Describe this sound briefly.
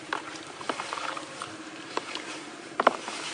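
Stick stirring a plastic bucket of thick molasses liquid with pineapple chunks, making irregular sloshing and splashing strokes. The stirring mixes in the molasses that has settled to the bottom of the bucket.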